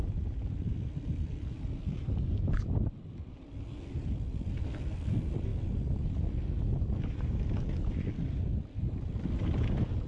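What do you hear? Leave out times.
Wind rushing over the camera microphone, mixed with the rumble and rattle of a mountain bike riding fast down a dirt trail.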